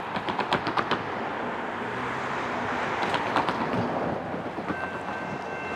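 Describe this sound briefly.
Distant diesel locomotive horn on an approaching BNSF GE ES44AC grain train.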